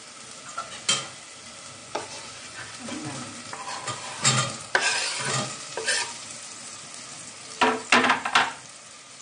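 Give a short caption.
A perforated steel skimmer scraping and stirring against the bottom of a stainless steel pot while masala and onions fry and sizzle in oil.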